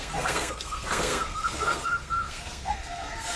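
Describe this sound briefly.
A Gir cow being milked by hand into a steel pail.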